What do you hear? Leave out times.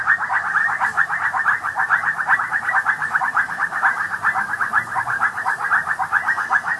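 A steady chorus of calling animals: a dense, fast trill that never lets up, with a few faint, short high chirps over it.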